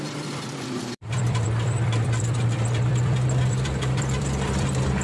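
Truck engine running, heard from inside the cab while the truck is under way. It breaks off for an instant about a second in, and after that the steady low engine drone is louder.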